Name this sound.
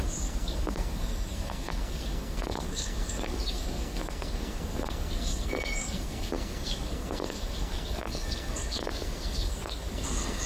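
footsteps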